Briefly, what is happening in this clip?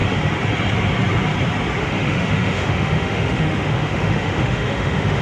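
Steady engine and road rumble inside the cabin of a utility vehicle driving slowly over a rough yard road.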